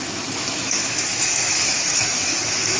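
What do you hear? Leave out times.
Gram-flour-battered onion pakoras deep-frying in hot oil over medium heat: a steady sizzle with scattered crackles.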